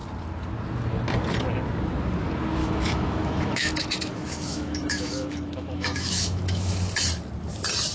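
Metal kitchenware clinking and knocking: steel plate, stainless tray, forks and the wok's spatula. Several sharp clinks, the strongest about three and a half seconds in, over a steady low rumble.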